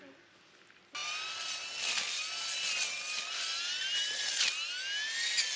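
Makita cordless string trimmer running, its electric motor giving a high whine that wavers and glides upward in pitch as it cuts grass. The whine starts suddenly about half a second in and cuts off just before the end.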